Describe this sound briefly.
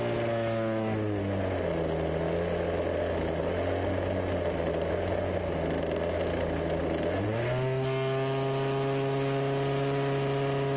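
The engine and propeller of an Extra 260 radio-controlled model aerobatic plane, heard from on board. The engine runs steadily.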